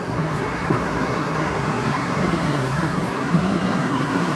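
Steady hum of car and traffic noise heard from inside a car's cabin, with a single short knock about a second in.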